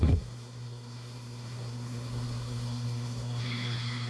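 Steady low room hum, with two quick low thumps at the start and a soft hiss from about three and a half seconds in.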